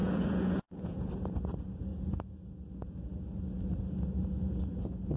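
Airliner cabin noise: a steady low rumble and hum of the engines and air, which breaks off briefly about half a second in and comes back quieter. A few light clicks sound over it, the loudest near the end.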